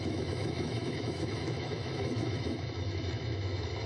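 Distant fireworks display heard as a steady low rumble, with no single bang standing out.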